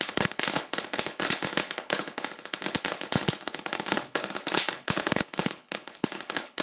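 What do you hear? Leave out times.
Volcano ground-fountain firework spraying sparks with a dense, rapid crackle of many tiny pops. The crackle drops out for a moment a few times.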